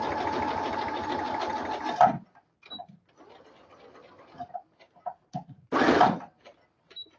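Brother sewing machine running steadily as it top-stitches fabric, then stopping abruptly with a click about two seconds in. Light clicks and handling noises follow, with one brief louder rustle about five and a half seconds in.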